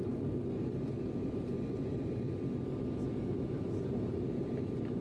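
Steady cabin roar of a jet airliner climbing after takeoff: engine and airflow noise heard from inside, deep and even, with a faint steady high tone over it.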